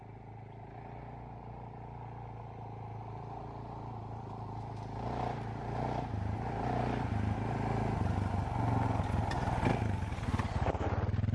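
Suzuki DR650's single-cylinder four-stroke engine running under load on a dirt track, getting steadily louder, with clatter from the bike joining in from about five and a half seconds in. The engine note drops briefly near the end, then comes back louder.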